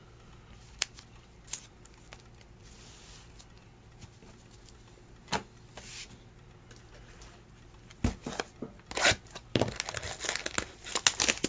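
Plastic shrink wrap on a sealed hobby box of trading cards crinkling and tearing as the box is unwrapped, starting about two-thirds of the way in and growing busier toward the end. Before that there are only a few light clicks of cards being handled on the table.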